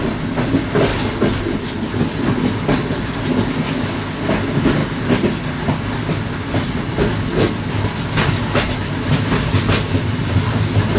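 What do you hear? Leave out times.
Passenger train's wheels running over rail joints and points.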